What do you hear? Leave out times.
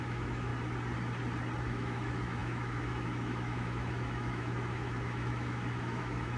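Steady low mechanical hum of a running motor or appliance, even throughout.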